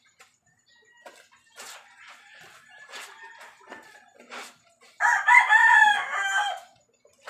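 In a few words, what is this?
rooster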